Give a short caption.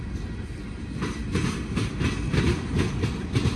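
Freight train of tank cars rolling past, a steady low rumble with rapid, continuous clicking of the wheels over the rail joints.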